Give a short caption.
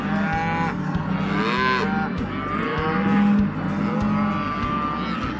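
A pen of calves bawling: many overlapping moos, some low and some higher-pitched, rising and falling.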